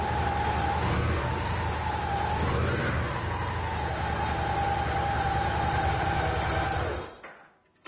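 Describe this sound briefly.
A 2014 Victory Cross Country Tour's Freedom 106 V-twin engine is started in neutral after a brief electrical tone.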